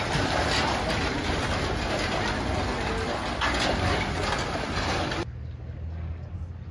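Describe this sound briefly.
A horse-drawn stagecoach passing close by on a dirt street: irregular hoof clops and the clatter of its wooden-spoked wheels and coach body.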